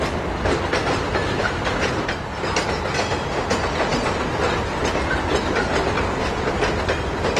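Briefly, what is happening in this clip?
Freight train rolling past, its car wheels clicking over rail joints in a steady run of clatter.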